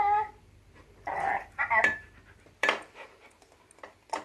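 A dog nosing a small ball along the floor and against furniture: a few sharp clicks and knocks about two seconds in, just under three seconds in and near the end. Short high-pitched voice sounds come at the start and about one and a half seconds in.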